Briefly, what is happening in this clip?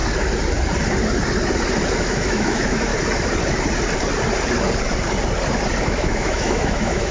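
Flash-flood debris flow of muddy water and rocks rushing past, a steady loud rushing noise heard from inside a truck.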